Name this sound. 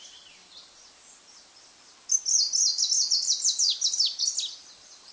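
songbird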